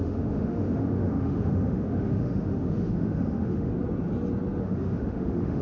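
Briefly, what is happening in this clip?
Steady low rumbling noise with no clear pitch.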